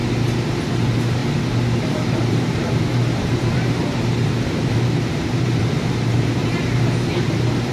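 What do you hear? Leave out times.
Inside a light-rail car running at steady speed: a constant low hum with rumbling wheel and track noise, unchanging in level.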